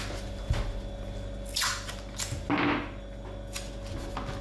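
Watercolour painting gear being handled: about four brief clicks and knocks, the loudest just past the middle, over a faint steady hum.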